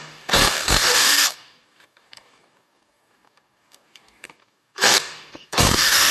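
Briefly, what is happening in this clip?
Cordless impact wrench rattling off the side cover bolts of a Ferguson 23C diesel engine block.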